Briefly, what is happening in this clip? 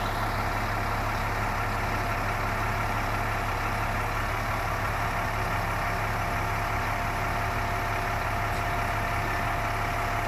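Scania K410IB coach's rear-mounted diesel engine idling steadily.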